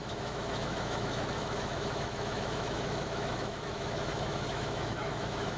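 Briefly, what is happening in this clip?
Small ferry boat's engine running steadily with the boat under way.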